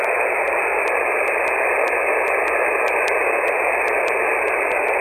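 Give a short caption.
Shortwave receiver static on the open 14.325 MHz sideband frequency: a steady hiss, cut off above the voice band, with a faint wavering tone in it. No station is answering the call.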